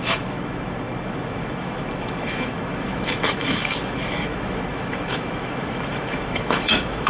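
Chewing a mouthful of fried cutlet and rice, with soft crackly crunching. About six and a half seconds in come two loud, short, sharp sounds half a second apart.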